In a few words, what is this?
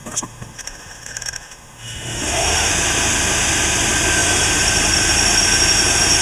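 metal lathe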